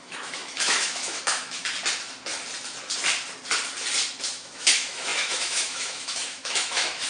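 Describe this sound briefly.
Irregular crinkling and rustling of plastic packaging as pepperoni slices are pulled out and handled, in bursts with short pauses.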